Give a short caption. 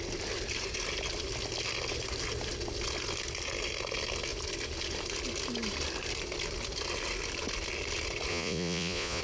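Garden hose spray nozzle spraying water onto the rubber drive tracks of an iRobot Looj gutter-cleaning robot, a steady hiss of water as the tracks are rinsed clean of gutter grime.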